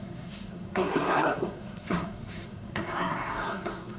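A spatula stirring thick semolina kesari in a nonstick frying pan: faint scraping against the pan, with four sharp taps about a second apart.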